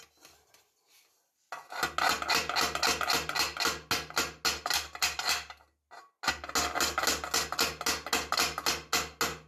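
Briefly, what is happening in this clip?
A small hammer rapidly tapping a pin punch to drive a hinge pin out of a metal caviar dish's lid hinge.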